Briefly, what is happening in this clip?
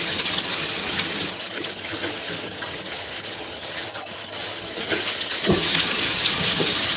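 Chopped onion sizzling in hot oil in a non-stick wok while being stir-fried with a silicone spatula: a steady frying hiss with occasional light scrapes and taps of the spatula.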